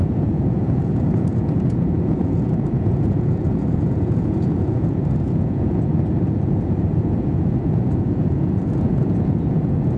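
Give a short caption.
Steady cabin noise inside an Airbus A321 with CFM56 engines, in flight: an even, low rush of engines and airflow with a faint steady hum, unchanging throughout.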